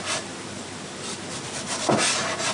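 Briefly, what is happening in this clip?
Large kitchen knife slicing a tomato, the blade knocking on a plastic cutting board as each slice comes off: a few short knocks.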